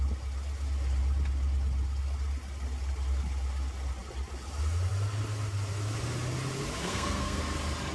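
A jet boat's Ford 460 big-block V8, running on a newly fitted Holley Sniper EFI, idles with a steady low rumble, then revs up about four and a half seconds in. A rush of water from the jet grows over the engine and is loudest near the end.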